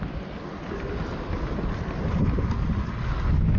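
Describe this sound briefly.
Wind buffeting the action camera's microphone while a mountain bike rolls down a grassy slope, with the rumble of the tyres on the grass and a few short knocks from the bike.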